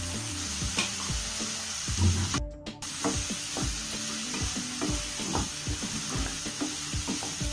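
Chopped vegetables sizzling as they sauté in hot oil in a nonstick pan, stirred with a wooden spatula that scrapes and taps against the pan over and over. The sound drops out briefly about two and a half seconds in.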